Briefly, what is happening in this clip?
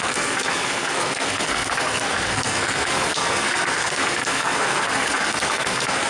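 Steady rain falling on a clay-tiled roof.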